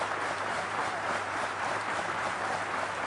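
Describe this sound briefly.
A large assembly of parliamentarians applauding in a long standing ovation: dense, steady clapping held at an even level throughout.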